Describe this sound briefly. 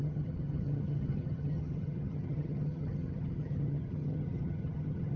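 Steady cabin noise of a jet airliner on final approach: a low rumble of engines and airflow heard from a window seat beside the engine, with a faint steady whine over it.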